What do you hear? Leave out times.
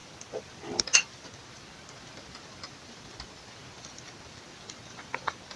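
Coconut milk with sago pearls bubbling in a pot at the boil: a faint steady hiss with scattered sharp bubble pops.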